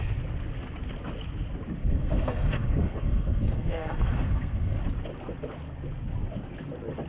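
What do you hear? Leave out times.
Wind buffeting the microphone in uneven gusts, a loud low rumble, with scattered clicks and rattles from a wire-mesh crab pot being handled on the boat deck.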